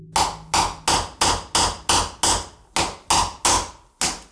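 A hammer striking a steel bearing-driver tool in an even run of sharp metallic taps, about three a second, driving a new spindle bearing into a riding mower deck's spindle housing by its outer ring.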